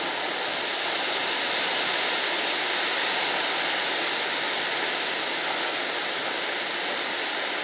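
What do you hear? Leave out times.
Wind rushing steadily through the leafy crowns of deciduous trees, a continuous surf-like hiss of moving foliage.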